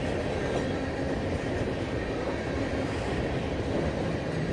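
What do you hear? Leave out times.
Freight train cars rolling past at close range, steel wheels rumbling and clattering over the rail.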